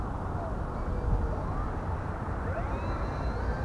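Freewing electric RC model airplane flying past at a distance, its motor whine gliding up and down in pitch as it passes and turns. A steady low rumble of wind on the microphone runs underneath.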